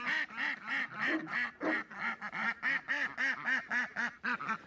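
A flock of Indian runner ducks quacking in a fast, continuous run of overlapping quacks, about four or five a second.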